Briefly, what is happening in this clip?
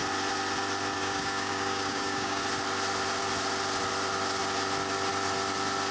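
Motorboat engine running steadily at speed while towing, a constant drone with the rush of the churning wake water beneath it.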